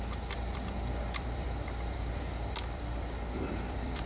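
A few sharp clicks and taps of hands fitting a plastic engine cover and starting its nuts, over a steady low hum.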